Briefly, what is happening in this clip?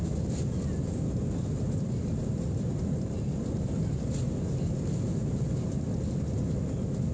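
Steady cabin noise of a British Airways Airbus A319 climbing out after take-off, engine and airflow noise heard from a window seat over the wing. It is a deep, even noise with a thin steady tone riding on top.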